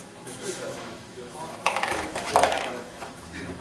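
Ping pong balls clacking as they drop and roll through a cardboard ball-sorting machine: two sharp clicks about two seconds in, a bit under a second apart, amid lighter rattling.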